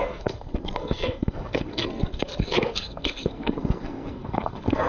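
Close-miked chewing of blood sausage in spicy sauce: rapid wet smacks and clicks of the mouth, several a second.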